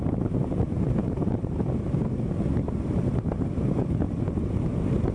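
Steady wind rush buffeting the microphone of a Honda Africa Twin CRF1000L cruising at highway speed, around 107 km/h. Underneath it run the bike's 998 cc parallel-twin engine and the tyres on a still-damp road.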